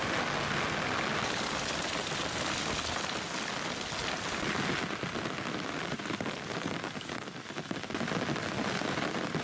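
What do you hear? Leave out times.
Heavy rain falling steadily on waterlogged streets, a continuous hiss.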